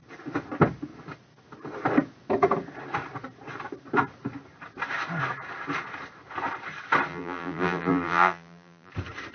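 White mailer envelopes rustling and scraping as they are pulled out of a cardboard case box and stacked by hand, in a run of irregular crinkles and scuffs.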